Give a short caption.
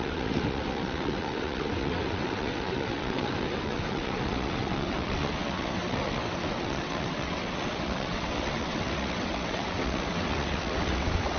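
Shallow rocky river rushing and babbling over stones in riffles, a steady rush of water.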